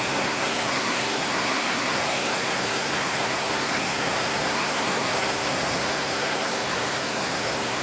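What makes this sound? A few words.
waterfall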